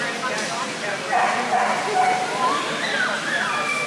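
A dog giving several short, high calls that slide up and down in pitch, starting about a second in, over background chatter.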